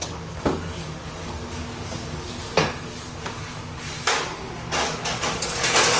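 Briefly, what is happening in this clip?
Metal bench scraper chopping dough on a floured wooden table, its blade knocking sharply on the wood.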